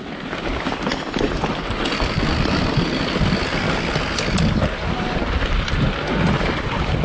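Wind buffeting the microphone in a low rumble that grows stronger about one and a half seconds in, with scattered sharp clicks and knocks.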